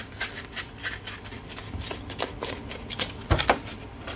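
A sheet of 220-grit sandpaper being folded and creased by hand, giving an irregular run of crisp paper crinkles and snaps. Two duller knocks come about three and a half seconds in.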